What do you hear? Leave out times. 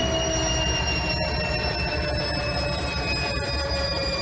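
Front-loading washing machine running with water and laundry in the drum.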